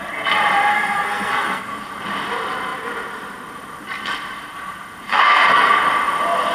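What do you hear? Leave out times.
Ice hockey play heard from behind the goal: skates scraping the ice in bursts.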